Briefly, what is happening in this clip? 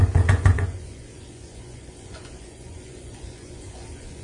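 A metal food can knocked and scraped with a silicone spatula against a stainless steel saucepan as its thick contents are worked out; three short bursts of rapid knocking, with a few single clicks between them.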